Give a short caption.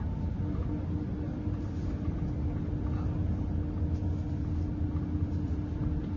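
City bus driving, heard from inside: a steady low engine and road rumble.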